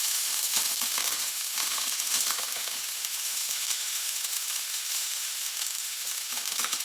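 Cha soba noodles frying in sesame oil on a hot electric griddle: a steady sizzle with scattered crackles, as the noodles crisp on the plate.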